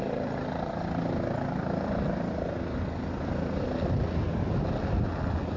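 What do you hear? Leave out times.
Single-rotor turbine helicopter coming in to land: a steady rotor beat and engine hum.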